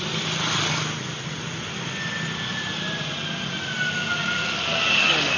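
Road traffic of motorbikes and scooters, their small engines running as they pass close by. A faint whine falls slowly in pitch through the middle.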